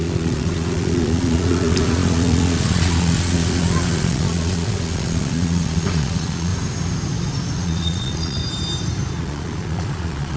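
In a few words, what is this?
traffic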